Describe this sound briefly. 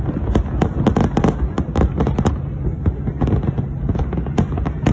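Aerial firework shells bursting in quick succession.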